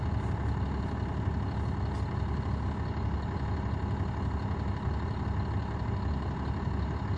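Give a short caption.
Caterpillar C13 ACERT diesel engine of a NABI 40-SFW transit bus running steadily, heard from the rear seat inside the bus as a low, even rumble.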